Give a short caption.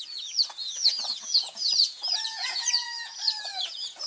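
Many baby chicks peeping non-stop in rapid high chirps.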